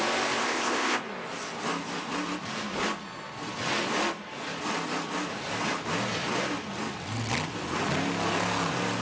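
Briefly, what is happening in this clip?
Maximum Destruction monster truck's supercharged V8 engine revving hard, its pitch sweeping up and down again and again through a freestyle run.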